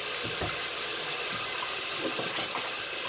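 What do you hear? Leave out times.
Kitchen faucet running steadily into a sink as the sink is rinsed out.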